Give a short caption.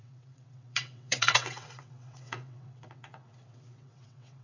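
Metal clicks and clinks of a 10 mm socket on an extension bar being worked onto a headlight mounting bolt.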